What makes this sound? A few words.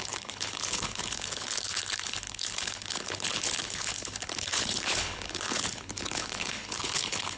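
snack wrapper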